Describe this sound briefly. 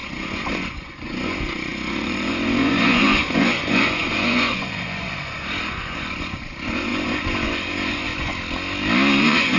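Yamaha YZ250F dirt bike's four-stroke single-cylinder engine revving up and down with the throttle, with chassis clatter.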